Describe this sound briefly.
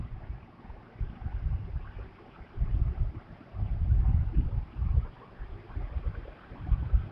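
Irregular low rumbles and thumps on the microphone.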